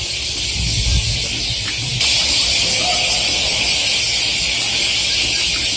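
A steady, high-pitched chorus of insects that gets louder about two seconds in, with low rumbles on the microphone.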